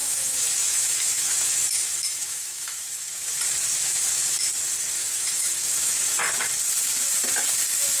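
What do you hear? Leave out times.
Onions, garlic and cashews sizzling in hot oil in a kadai, stirred with a steel slotted spatula that clicks and scrapes against the pan.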